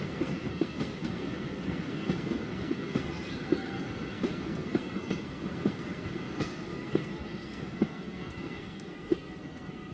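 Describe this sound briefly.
VSM heritage steam train passing over a level crossing: wheels clacking in a steady series over the rail joints.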